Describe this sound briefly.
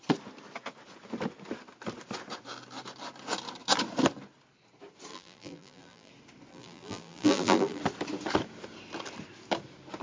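Shrink-wrapped cardboard trading-card boxes being handled: knocking, sliding and scraping against each other and the cardboard case as they are lifted out and stacked.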